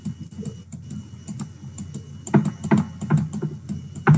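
Light, irregular clicks and taps of a stylus writing on a pen tablet, with a few louder knocks about two and a half seconds in and again near the end.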